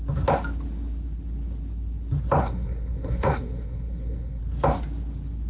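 Chef's knife slicing dried Chinese sausage on a wooden cutting board, the blade knocking the board four times at uneven intervals.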